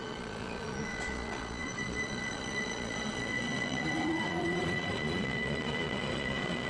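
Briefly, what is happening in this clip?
ÖBB class 4024 Talent electric multiple unit pulling away.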